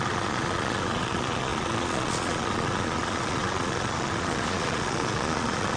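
Heavy engine idling steadily, a constant low hum without change.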